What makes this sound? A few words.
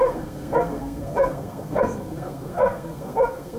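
dog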